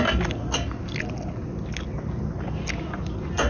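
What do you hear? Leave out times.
Close-miked eating by hand: wet chewing, lip smacks and mouth clicks as rice and fish curry are eaten, with fingertips scraping the last grains off a brass plate.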